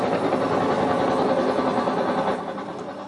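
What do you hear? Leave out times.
Helicopter rotor chopping, loud and steady with a fast, even beat.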